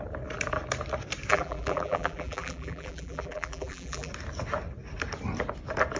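Plastic ball-track tower toy clattering as a puppy noses and paws at it: irregular light clicks and rattles of the balls and plastic, several in quick succession at a time.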